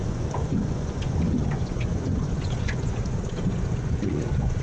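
Low wind rumble on the camera microphone, with light splashing and dripping as a catfish is held in the lake water at the side of the boat.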